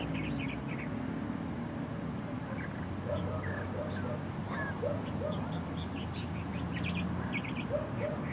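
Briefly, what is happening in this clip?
Outdoor birdsong: several birds calling.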